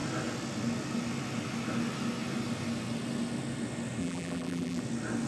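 Glass exterior elevator car running steadily on its way down, a constant low hum over a soft hiss, with a faint tick near the end.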